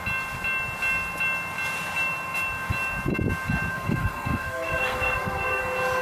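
Horn of an approaching BNSF freight locomotive held in one long steady blast. It is a fouled horn, with its chimes not sounding cleanly, and lower notes join about four and a half seconds in. A few low thumps come around the middle.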